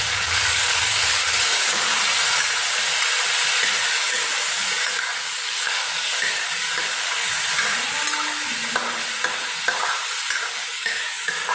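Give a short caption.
Raw chicken pieces sizzling in hot oil in a wok with garlic, onion and lemongrass, a steady frying hiss.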